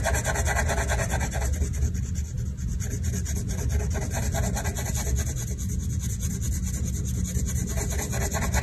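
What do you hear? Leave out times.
Blue-green wax crayon rubbed rapidly back and forth on a sheet of paper, a faint steady scratchy scribbling with a few brief pauses.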